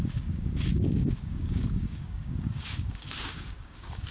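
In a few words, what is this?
footsteps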